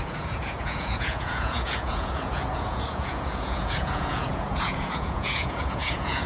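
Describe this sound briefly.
Short, sharp animal calls at irregular intervals, over a low steady rumble.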